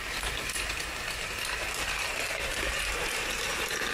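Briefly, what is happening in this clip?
LEGO Powered Up steam locomotive running on plastic LEGO track, a quiet rattle with many small clicks as its wheels pass over the rail joints and points.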